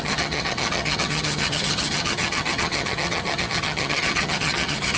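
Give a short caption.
Quick, rhythmic back-and-forth hand sanding of a plastic motorcycle fairing panel's edge with a small abrasive block.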